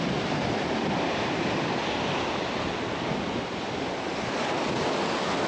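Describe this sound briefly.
Surf breaking on a sandy beach, a steady wash of waves, with wind buffeting the microphone.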